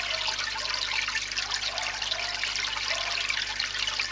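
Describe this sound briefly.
Water trickling steadily.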